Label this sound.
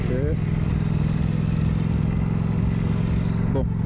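motorcycle engine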